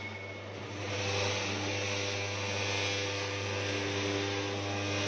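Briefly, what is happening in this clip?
Ribbon mixer driven by a 3 HP electric motor running steadily: a low hum with several steady tones.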